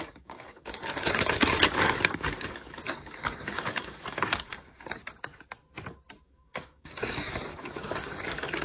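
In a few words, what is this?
paper bag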